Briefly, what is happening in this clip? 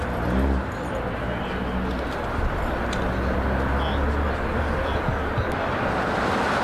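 Busy city street sound.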